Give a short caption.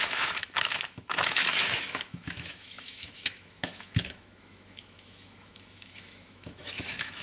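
Plastic food bag crinkling and rustling in bursts as it is opened and handled.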